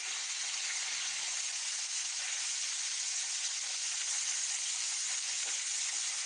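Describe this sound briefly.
Bitter gourd slices shallow-frying in hot mustard oil in a pan: a loud, steady, high sizzle.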